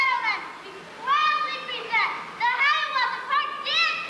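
Children's high-pitched voices calling out: about four drawn-out shouts, each falling in pitch at its end.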